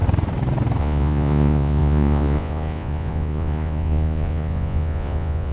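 Bell Boeing V-22 Osprey tiltrotor in helicopter mode, its proprotors beating rapidly over the turboshaft engines' noise. The sound drops somewhat about two and a half seconds in.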